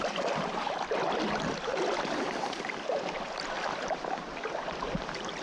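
Shallow river water splashing and gurgling close to the microphone, with many small irregular splashes.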